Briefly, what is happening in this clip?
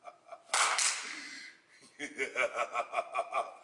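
A man laughing in rapid rhythmic 'ha-ha-ha' pulses, two runs of it, each broken off by a sudden loud noisy burst that fades out.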